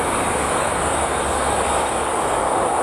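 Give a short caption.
Boeing 787-10 airliner's jet engines running at taxi power.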